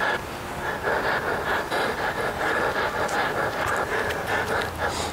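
A man panting hard, about two breaths a second, from the effort of working a bow drill, with the wooden spindle rasping in the fireboard.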